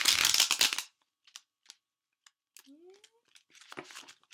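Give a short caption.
A deck of tarot cards being shuffled by hand.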